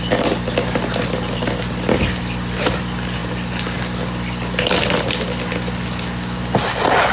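Irregular rustles, clicks and splashes from a clear plastic shipping bag of water being handled, over a steady low hum.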